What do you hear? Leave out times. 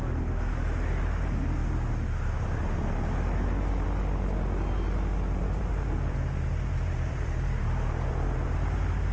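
EOS 150 two-stroke paramotor engine running steadily at cruise in flight, with wind rushing over the microphone.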